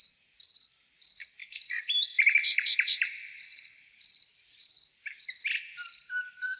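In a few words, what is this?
songbird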